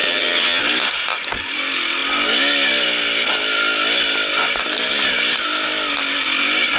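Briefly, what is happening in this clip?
KTM enduro motorcycle engine revving up and down repeatedly as it is ridden off-road.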